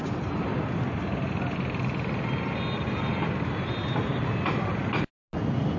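Steady outdoor road-traffic noise rising from a busy road below, with a few sharp clicks near the end and a brief dropout to silence just before the end.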